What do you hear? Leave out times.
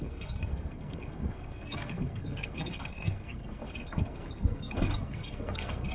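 Open WWII-style jeep driving slowly over a rough dirt forest track: a low engine rumble with frequent knocks and rattles from the body and loose gear jolting over bumps.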